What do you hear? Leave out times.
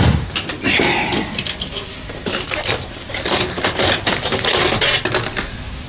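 Objects being handled on a wooden office desk: scattered knocks, thuds and rustling.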